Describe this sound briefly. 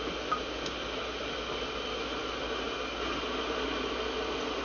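Cooked rice being scooped with a rice paddle from a clay pot into a bowl: soft scraping and light ticks.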